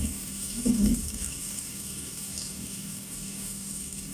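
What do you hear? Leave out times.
Rings of sfenj dough deep-frying in a small saucepan of hot oil: a steady sizzle.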